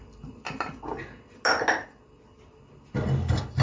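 Kitchen clatter: a few short clinks and knocks of dishes and utensils on the counter, the sharpest a little under two seconds in, then a longer, louder rattle of kitchenware being handled near the end.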